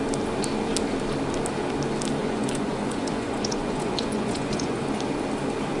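Very young kittens squirming and pawing against each other on fleece bedding: faint scattered small clicks and rustles, over a steady low hum.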